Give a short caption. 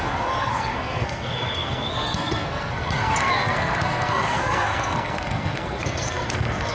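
Indoor volleyball court sounds in a large hall: ball hits and shoe squeaks during a rally, over a steady background of spectators' and players' voices.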